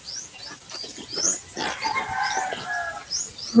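Small birds chirping repeatedly, short high chirps about three a second, with a fainter, longer call in the middle.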